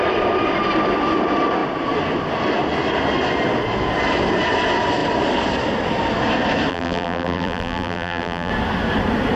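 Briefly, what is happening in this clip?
Airbus A321LR airliner's twin jet engines running at takeoff power as it rolls, lifts off and climbs out: a loud, steady jet noise.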